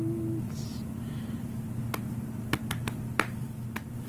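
A held sung note that stops about half a second in, then a pause filled by a low steady hum and, from about two seconds in, sharp clicks roughly every half second.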